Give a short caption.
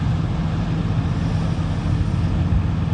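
Truck-mounted forklift's engine running steadily with a low hum while it unloads lumber from a delivery flatbed.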